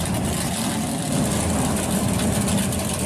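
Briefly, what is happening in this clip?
Pontiac GTO Pro Stock drag car's engine running loudly and steadily at the drag strip with a dense, heavy rumble.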